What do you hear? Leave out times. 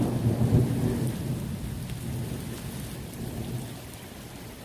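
Thunder rolling in long low rumbles over steady rain.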